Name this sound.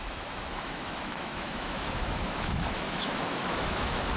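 river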